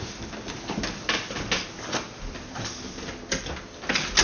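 Irregular clicks, knocks and rustling in a small room, from someone moving about, with the loudest cluster near the end.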